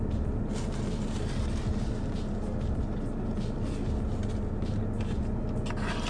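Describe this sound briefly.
Steady low hum of an idling car, heard from inside the cabin, with a few faint clicks and rustles of eating from a plastic bowl.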